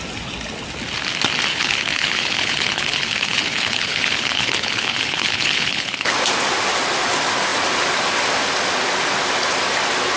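Rain falling steadily. For a few seconds individual drops tap sharply close by. About six and a half seconds in it changes to an even hiss of rain, which fades out near the end.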